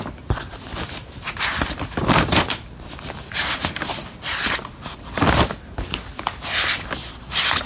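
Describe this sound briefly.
A sheet of paper rustling and crinkling in irregular bursts as hands lift and fold it back.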